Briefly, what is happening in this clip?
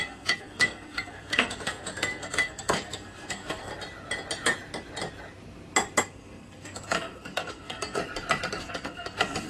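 Metal teaspoon stirring coffee in enamel mugs, with many small quick clinks against the mug.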